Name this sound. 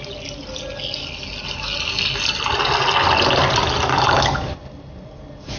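pouring water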